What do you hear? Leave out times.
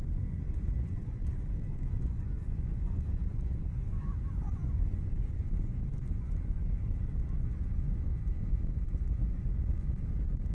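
Jet airliner cabin noise: a loud, steady low rumble with a thin steady high tone above it.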